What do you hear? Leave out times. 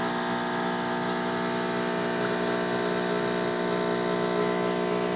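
Breville espresso machine's pump running steadily while brewing espresso, a continuous buzzing hum.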